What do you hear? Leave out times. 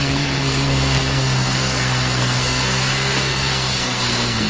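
Stand-up jet ski engine running hard, its pitch rising and falling as the throttle is worked.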